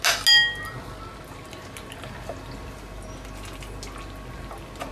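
A stainless-steel ladle clinks twice with a short metallic ring, then fish broth runs and drips faintly from the ladle into a bowl.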